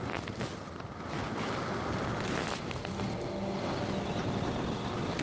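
Bajaj Pulsar 220F's single-cylinder engine running steadily while riding, mixed with wind and road noise.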